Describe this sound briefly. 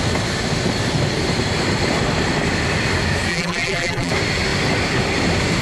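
Harz narrow-gauge steam train hauled by a 2-10-2 tank locomotive, 99 7245, pulling out and running past: a steady rumble and the clatter of the coaches' wheels on the rails.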